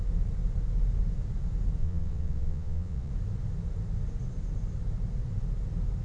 Aalst, België - Tereos factory
Leo Gheraertslaan. The Tereos Syral Aalst glucose syrup manufacturing plant.
Aalst, Belgium